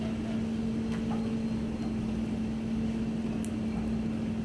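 Steady low machine hum, one constant pitch, from kitchen equipment, with a single sharp tick about three and a half seconds in.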